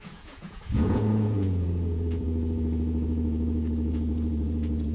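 Nissan 350Z's 3.5-litre V6 being started: a brief crank, then the engine catches about a second in with a rev flare that falls away and settles into a steady idle.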